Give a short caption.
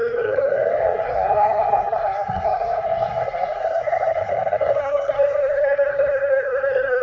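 Emergency alert siren wailing. The tone rises quickly.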